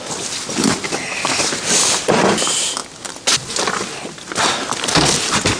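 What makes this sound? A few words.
footsteps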